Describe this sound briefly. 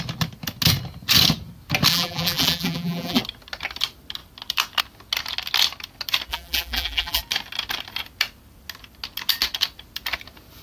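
Hard plastic parts of a DX Tousai Zyuoh combining robot toy being handled and snapped together.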